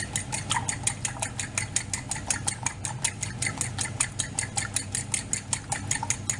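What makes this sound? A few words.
fork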